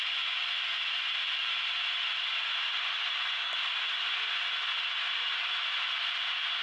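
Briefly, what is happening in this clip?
Steady hiss from the small speakers of the sound-equipped Märklin model Swiss electric locomotives.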